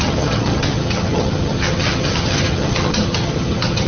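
Scattered faint, sharp clicks at irregular intervals over a low, steady room hum while agreement papers are being signed.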